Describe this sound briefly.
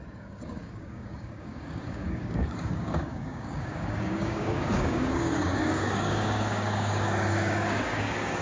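Automated side-loader recycling truck working its hydraulic arm: the diesel engine revs up while the arm lifts, tips and lowers a wheeled recycling cart, with a whine that rises and falls.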